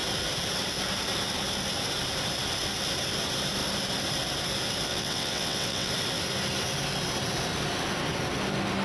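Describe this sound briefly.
Steady running noise of an ERSA Versaflow selective soldering machine in operation, an even rush of fans and air handling with faint high steady tones over it.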